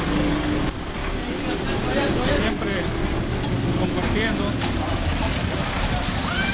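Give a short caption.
Box truck engine running close by with a steady low rumble, the truck moving slowly through street traffic, with people's voices around it.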